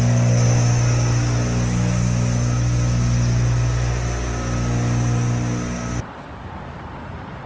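Large truck's engine running steadily at close range, a loud low hum, which cuts off suddenly about two-thirds of the way through to quieter city street noise that drops away again near the end.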